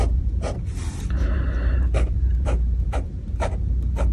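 Medium fountain pen nib scratching across notebook paper in quick repeated strokes, about two a second.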